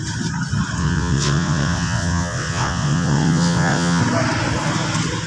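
Plastic centre dash bezel of a 1996 Nissan Sentra being pried loose with a screwdriver: a few sharp clicks as its clips let go, over a low steady rumble.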